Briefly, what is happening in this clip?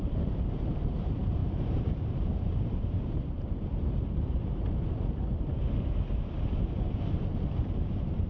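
Steady, loud wind rushing over the microphone of a camera mounted on a hang glider in flight, heaviest in the low rumble.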